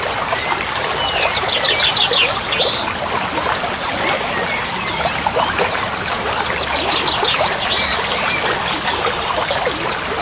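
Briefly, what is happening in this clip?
Steady trickle of a stream.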